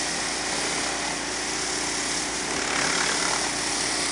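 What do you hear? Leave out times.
Pressure-washer surface cleaner spraying high-pressure water onto concrete, a steady loud hiss from the jets under its housing over the constant drone of the pressure washer's engine.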